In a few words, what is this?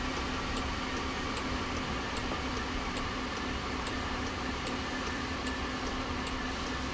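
turn signal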